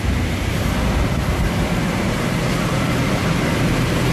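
Steady rushing background noise with a low rumble and no distinct events.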